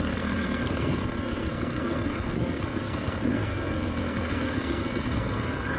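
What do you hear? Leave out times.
Dirt bike engine running at low revs on light throttle while riding down a steep, rocky trail.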